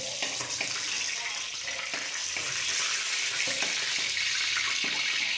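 Hot oil sizzling steadily in a steel kadai as pieces of sating fish fry, with a metal spatula scraping and tapping against the pan several times as the fried pieces are lifted out.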